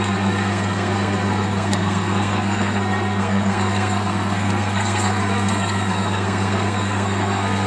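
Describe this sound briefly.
Lathe running with a steady hum while an 8.5 mm drill bit, fed from the tailstock, drills into the workpiece.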